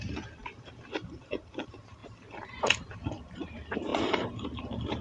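Close-miked eating sounds: chewing pasta and roti, with fingers tearing roti and scooping food from steel plates in a run of small clicks and crackles. One sharper click comes about halfway through.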